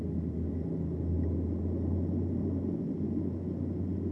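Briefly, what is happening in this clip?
Riding noise from an e-bike on the move: a steady low rumble of wind and tyres on the road.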